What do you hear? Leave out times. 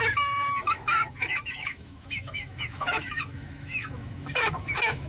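Young Aseel chickens, about four months old, clucking with many short, overlapping calls over a low steady rumble.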